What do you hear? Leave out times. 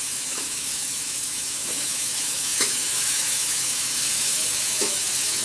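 Chopped cauliflower sizzling as it fries in a steel pan on a gas stove, with a spoon stirring and scraping the pan now and then.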